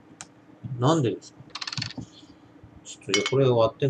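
A plastic screw cap twisted off a bottle, a quick run of clicks about two seconds in, with a single click shortly before. Low wordless murmurs from a man come just before and after it.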